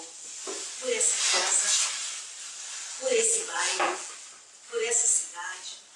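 Speech only: a woman talking in a small room, her voice with sharp hissing 's' sounds.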